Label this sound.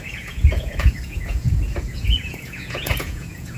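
bird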